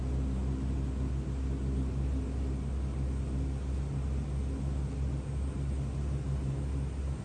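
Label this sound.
boat engine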